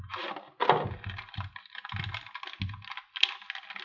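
Plastic bag packaging crinkling and a small cardboard box being handled as a power cable is taken out of it: steady irregular crackling with a few dull knocks against the table.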